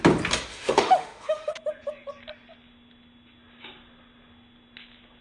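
A person's loud burst of laughter that trails off in a quick run of short 'ha' notes over the first two seconds or so, followed by a faint steady hum with a couple of light ticks.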